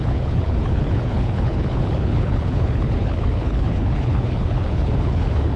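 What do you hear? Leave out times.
Steady in-flight noise from a camera on the wing of a Luscombe light airplane: wind rushing over the camera mixed with the aircraft's engine drone, heavy and rumbling at the low end and unchanging throughout.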